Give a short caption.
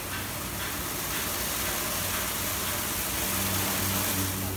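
Kärcher CBC rollover car wash in its brush wash.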